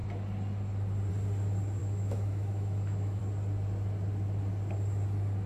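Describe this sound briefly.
Steady low electrical hum of a motor, with a broad hiss beneath it and a few light clicks and knocks.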